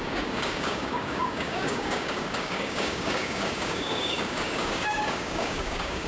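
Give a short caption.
New York City Subway trains running on elevated steel track: a steady rumble with the clickety-clack of wheels over the rail joints.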